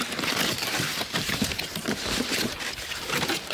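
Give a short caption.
Cardboard box and styrofoam packing being handled and opened.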